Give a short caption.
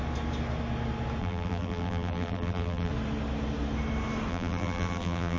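Heavy diesel construction equipment running steadily.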